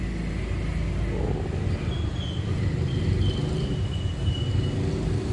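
An engine idling close by, a steady low rumble that holds even throughout.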